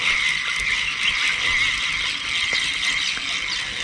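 A steady, high-pitched buzzing chorus of calling creatures, an even drone that never breaks, with a few faint short chirps over it.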